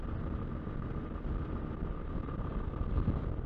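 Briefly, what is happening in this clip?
Motorcycle cruising at road speed: the engine runs steadily under a heavy rush of wind and road noise, with a steady high whine.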